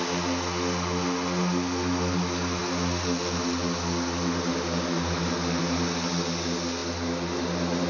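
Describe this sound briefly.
The many electric motors and propellers of the Hexa, an 18-rotor electric multirotor aircraft, humming steadily with a rushing hiss as it descends to land.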